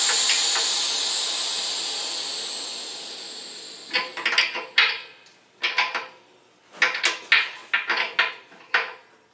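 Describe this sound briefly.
Compressed air hissing out of a Sanborn 20-gallon air compressor's tank drain valve as it is opened.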